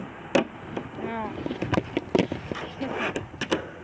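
Fingerboard clacking against a tabletop during a trick attempt: a string of sharp clacks, the loudest about half a second in and a quick pair near the end.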